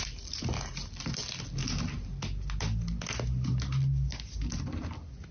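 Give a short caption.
Dry soap being cut and crumbled by hand.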